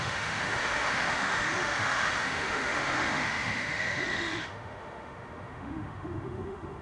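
Trans Europ Express passenger coaches rolling past on the track, a steady rushing rumble that drops off abruptly about halfway through as the last coach goes by. After that, a fainter background with a few short wavering tones.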